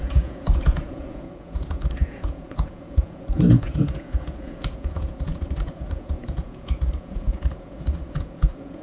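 Typing on a computer keyboard: a run of quick, irregular key clicks, thinning out in the last second.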